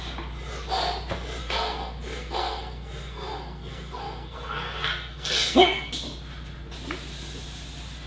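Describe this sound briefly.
A man's sharp, loud breaths and exhales during a set of heavy barbell squats, coming several times.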